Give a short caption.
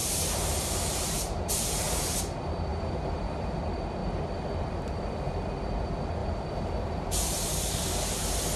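Compressed-air paint spray gun hissing in long passes as tinted sealer is sprayed onto a plastic bumper. The spray cuts off briefly several times between passes.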